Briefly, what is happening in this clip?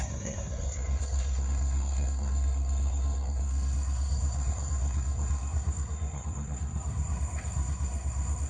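Diesel-electric locomotive working.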